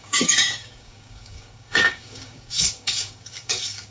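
Glass pint canning jars of pickles being handled and set back down on a towel-covered table, lifted by their metal lids to test the seals: a short scrape near the start, a sharp knock about two seconds in, then a few lighter knocks.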